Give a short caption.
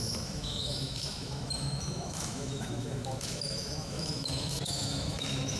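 Basketball bouncing on a hardwood gym floor, with short high squeaks of sneakers on the court and players' voices echoing in the hall.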